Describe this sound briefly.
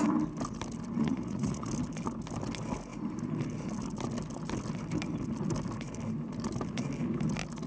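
Mountain bike rolling along a dirt trail.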